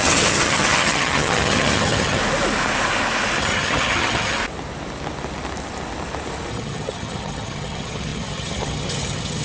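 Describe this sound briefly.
BMW cars driving past one after another on a soaked road, their tyres hissing through the water, with an engine note that rises and falls as each car goes by.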